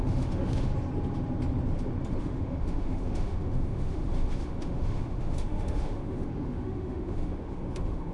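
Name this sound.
bus engine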